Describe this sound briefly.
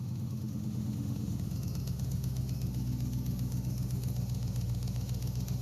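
GM LS3 6.2-litre V8 idling steadily.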